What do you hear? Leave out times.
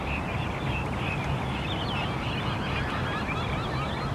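Swans honking among the dense chirping of many other birds, over a steady low hum of distant traffic.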